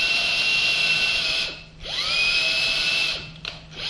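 Electric drill boring into a wooden board, the motor whining in two long bursts: it speeds up with a rising whine, runs steadily, winds down and stops about one and a half seconds in, then runs again for about a second and a half before stopping.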